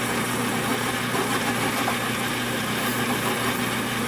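Atlas metal lathe driven by a 1/3 hp electric motor, running steadily with a low hum as the tool feeds along the turning workpiece.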